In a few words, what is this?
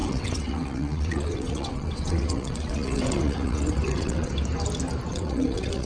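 aquarium water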